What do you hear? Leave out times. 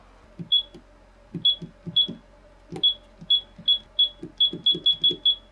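A hobby LiPo battery charger's buzzer gives about a dozen short, high single-pitch beeps, each with a soft click, as its menu is stepped through.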